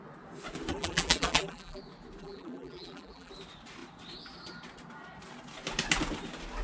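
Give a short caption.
Pigeons (Turkish tumblers) flapping their wings as they fly in and land at the loft.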